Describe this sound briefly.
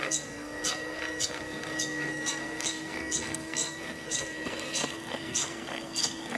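G-scale model diesel rail motor running on a garden railway.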